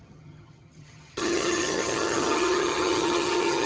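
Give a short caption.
Ikonic Pro 2500+ hand-held hair dryer blowing steadily, a rushing airflow with a steady motor whine.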